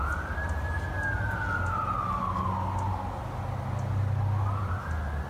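Fire truck siren wailing: its pitch rises, falls slowly over about four seconds, then rises again near the end, over a steady low rumble.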